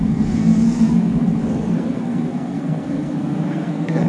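A steady low drone with a constant pitch and no rise or fall, like machinery running in a large hall.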